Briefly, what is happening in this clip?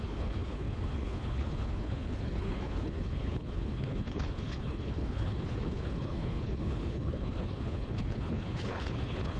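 Wind buffeting the microphone of a sport motorcycle cruising at highway speed, a steady low rush with the engine's faint even hum underneath. It swells briefly a few times.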